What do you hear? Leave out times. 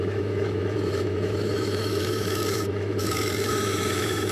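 Wood lathe running with a spinning paduk blank while a tool or abrasive works against the wood: a steady scraping noise over the motor's hum, with a few brief breaks.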